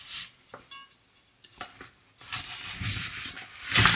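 Metal kitchen utensils being handled as a knife is got out: a light ringing clink about a second in, then soft scraping and a louder knock near the end.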